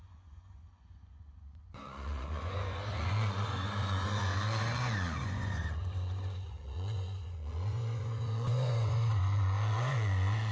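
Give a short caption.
ATV engine revving up and down while riding, its note rising and falling again and again.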